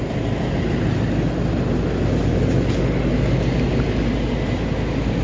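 Steady low rumble of a vehicle engine running at idle, holding an even level throughout.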